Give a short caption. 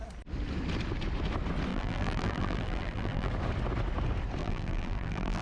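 Wind rumbling on a ride camera's microphone.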